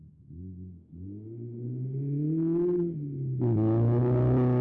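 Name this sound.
rally car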